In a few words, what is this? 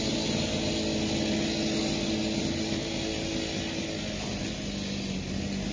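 lawn mower engine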